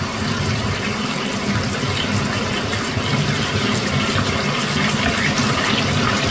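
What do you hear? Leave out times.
Saucy chicken and peppers simmering in a wok on a gas hob: a steady bubbling hiss with a single sharper pop.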